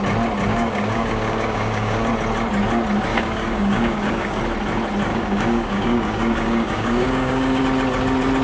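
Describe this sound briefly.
Oliver 1955 tractor's engine running at low speed, heard from inside its cab.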